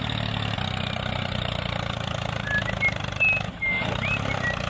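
Tractor engine running steadily, with a few short high chirps over it in the second half.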